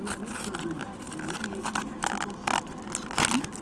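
Foil wrapper of a trading-card pack crinkling and tearing as it is pulled open by hand: irregular sharp crackles, the loudest a little after two seconds in and again past three seconds.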